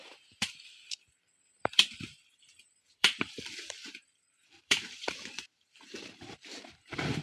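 Machete chopping cassava roots off the stalk: a handful of sharp, separate chops a second or so apart, with rustling and knocking of roots being handled in between.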